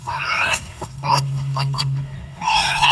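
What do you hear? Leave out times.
Red fox whining in a rapid series of short, high, wavering squeals as it play-fights with a hand.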